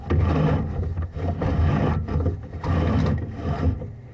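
Sewer inspection camera and its push cable being pulled back through an ABS sewer pipe, rubbing and scraping in repeated pulls about once a second.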